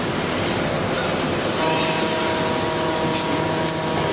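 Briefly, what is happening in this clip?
Machinery of a robot-tended CNC milling cell.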